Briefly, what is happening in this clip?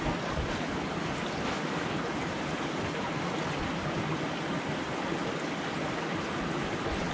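Steady rushing of a mountain stream.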